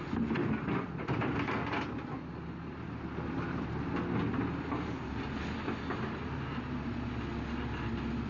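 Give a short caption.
Kato crawler excavator's diesel engine running steadily under digging load.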